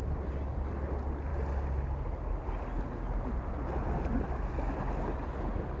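Wind buffeting the microphone in a steady low rumble, with small waves lapping and splashing against a concrete pier edge.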